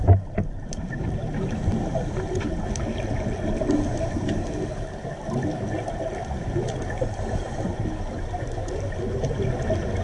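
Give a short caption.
Underwater ambience heard through a camera's waterproof housing: a steady muffled low rumble with gurgling and scattered faint clicks.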